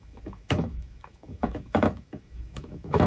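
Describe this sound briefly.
Handling noise from plastic model-kit parts and their LED wiring: a handful of light clicks and knocks as a small wire connector is pushed together and the parts are set down on a tabletop.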